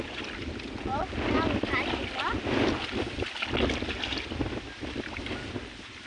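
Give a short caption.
Water sloshing and splashing as people wade and move through shallow, muddy paddy water among rice plants, with wind rumbling on the microphone.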